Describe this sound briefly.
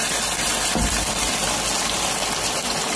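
Beef mince frying in a wok in freshly added oil, a steady sizzle, with a few short knocks against the pan spread through it.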